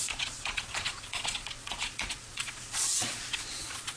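Computer keyboard being typed on, quick irregular keystrokes as a name is entered into a form.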